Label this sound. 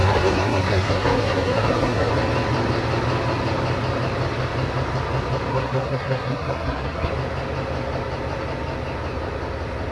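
diesel locomotive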